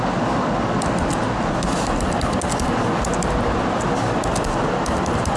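Typing on a computer keyboard: a run of faint, irregular key clicks with short pauses between bursts.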